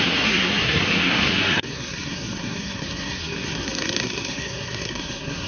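Stoxkart engines running as the karts race round the oval track, a steady mass of engine noise. About two seconds in it drops abruptly to a quieter, more distant engine noise.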